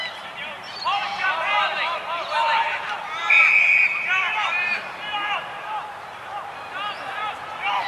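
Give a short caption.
Distant shouts and calls from Australian rules footballers and onlookers across the ground, with a few short, piercing held notes rising above them.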